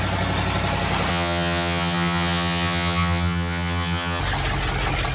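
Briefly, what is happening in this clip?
1977 GMC truck's engine running steadily under way, its engine speed rising and falling several times as the truck is driven.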